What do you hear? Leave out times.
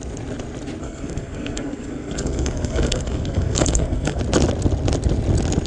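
Wind rushing over the microphone of a camera on a moving gravel bike, with a steady low rumble of tyres rolling on the road and a few sharp clicks and rattles from the bike.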